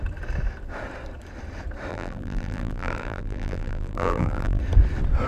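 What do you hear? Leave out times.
Mountain bike ridden fast over a bumpy dirt forest trail: frequent knocks and rattles from the bike, with tyre noise and wind rumble on the camera's microphone.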